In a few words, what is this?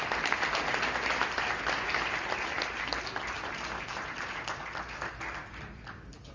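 applause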